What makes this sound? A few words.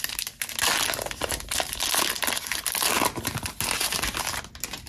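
card pack wrapper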